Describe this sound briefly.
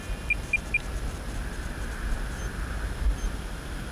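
Low wind rumble on the onboard camera of a small RC flying wing in flight, with a faint thin whine from its electric motor.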